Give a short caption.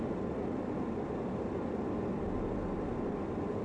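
Steady rushing noise, even and unchanging, with most of its weight low to middle in pitch.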